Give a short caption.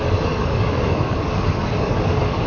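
Intercity through train of 25Z coaches, hauled by an SS8 electric locomotive, rolling past: a steady rumble and rush of steel wheels on rail.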